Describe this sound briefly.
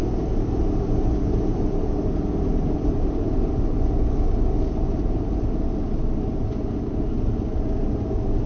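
A Suzuki Every Wagon kei van driving, a steady low rumble of engine and tyre noise.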